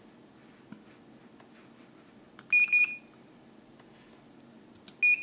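Segnetics SMH4 panel controller beeping as its touchscreen keys are pressed: two quick short beeps about two and a half seconds in, and a single beep near the end. Each beep comes with a faint tap just before it.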